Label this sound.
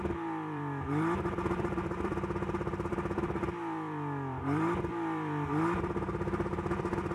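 car engine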